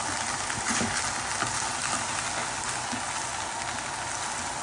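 Samyang instant ramen noodles, coated in their sauce paste, sizzling steadily as they fry in butter and olive oil in a pan, with faint light clicks as chopsticks toss them.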